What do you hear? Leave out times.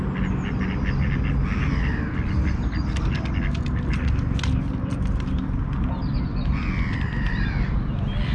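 Birds calling.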